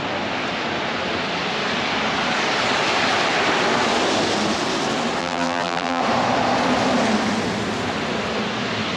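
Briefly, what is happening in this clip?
Wet city street traffic: a steady rush of tyres on rain-soaked pavement that swells and fades several times as vehicles pass.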